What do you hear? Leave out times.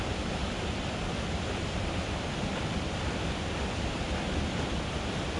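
Steady rush of a small creek cascade pouring over rock into a pool, an even, constant water noise.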